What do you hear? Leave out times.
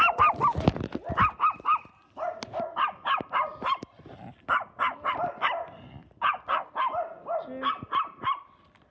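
A small dog barking over and over.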